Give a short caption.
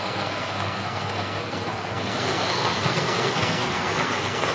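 OO gauge model trains running on the track: a steady rush of motor and wheel noise over a low hum.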